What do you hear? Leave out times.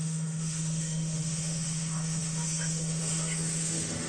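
Speedboat engine running at a steady drone under a rush of wind and water.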